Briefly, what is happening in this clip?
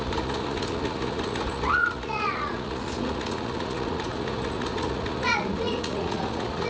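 A steady low hum and hiss.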